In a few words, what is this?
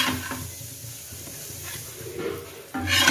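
spatula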